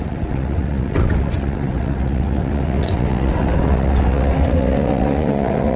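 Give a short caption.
Steady road and riding noise from a moving bicycle, with motor traffic passing.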